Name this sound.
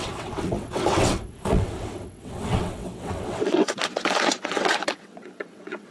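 handling noise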